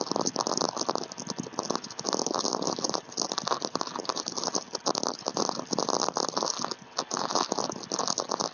Pakalniai, Lithuania, atmospheric VLF
standing with VLF receiver on the ancient mound. distant lightnings....
Utenos apskritis, Lietuva, 23 June 2020, 14:20